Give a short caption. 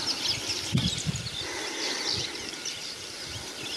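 Outdoor bush ambience: a high, even insect trill with buzzing, scattered short bird chirps, and occasional low bumps and rustles.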